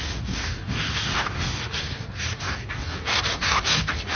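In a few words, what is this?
cloth rubbing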